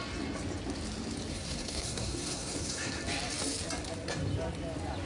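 Hot oil sizzling in an iron wok as fried fish pieces are lifted out with a perforated slotted spoon, with a few light taps and scrapes of the spoon against the pan near the end.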